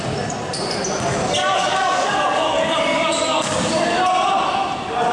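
Basketball game on an indoor court: the ball bouncing on the floor and sneakers squeaking, under voices calling out. The voices grow louder from about one and a half seconds in, and everything echoes in a large gym hall.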